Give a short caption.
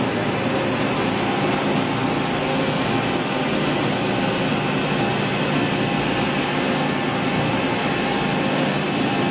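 Mazak Integrex-200IV ST CNC turning center running: a steady whirring hum with a thin, high, constant whine.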